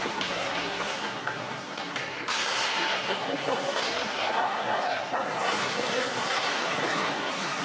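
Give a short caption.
Ice hockey play: repeated knocks and thuds of pucks, sticks and players against the boards, over many voices calling and shouting from the stands and bench.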